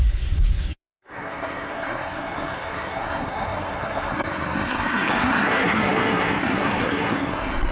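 Small waves lapping on a pebble beach: a steady hiss of water on stones that swells slowly. Before it, about a second of low rumble that cuts off abruptly.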